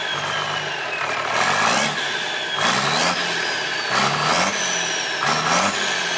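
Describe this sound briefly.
Mercedes-Benz OM366LA six-cylinder turbo diesel running on a test stand.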